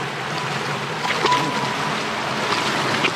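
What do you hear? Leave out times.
Small shallow stream flowing and splashing over stones in a steady rush of water.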